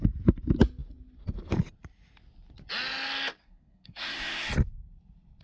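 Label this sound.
auto hammer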